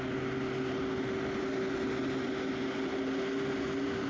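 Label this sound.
sprayer engine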